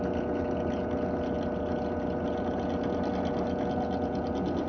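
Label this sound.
drill press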